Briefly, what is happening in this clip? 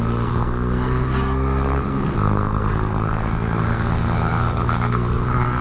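Small-displacement motorcycle engines running under way during a group ride, with a loud, steady engine note.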